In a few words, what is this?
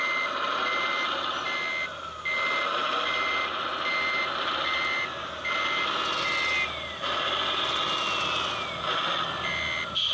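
RC truck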